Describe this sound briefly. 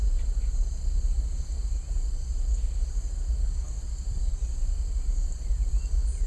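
Steady chorus of insects, a continuous high buzz, over a low steady rumble.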